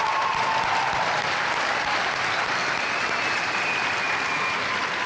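Audience applauding in an auditorium, with a few drawn-out whoops over the clapping.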